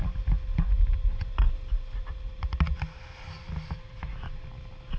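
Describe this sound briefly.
Fishing-harbour ambience: a gusting low rumble of wind on the microphone, with scattered sharp knocks and clanks and a faint steady hum underneath.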